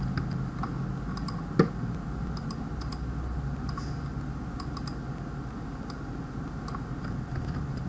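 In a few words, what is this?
computer keyboard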